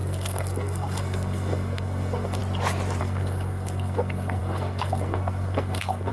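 Close-miked chewing of fried beef lung, with many scattered short mouth clicks over a steady low hum.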